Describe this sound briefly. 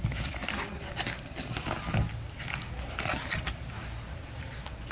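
Smartphone box being unpacked: a knife blade slitting the seal sticker, plastic wrap crinkling and tearing, and the cardboard sleeve sliding open. Scattered sharp taps and knocks come through it.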